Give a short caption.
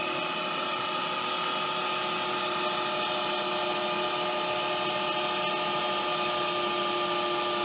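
Bosch ProPower electric meat grinder motor running steadily with a whining hum while it forces a soft object through the grinding plate.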